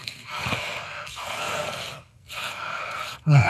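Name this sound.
breathing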